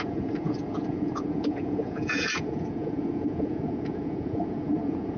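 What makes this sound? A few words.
soldering tools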